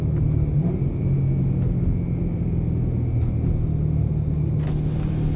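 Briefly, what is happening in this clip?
BMW E92 M3's naturally aspirated 4.0-litre V8 heard from inside the cabin while driving, its note climbing with the revs and dropping back at each gear change.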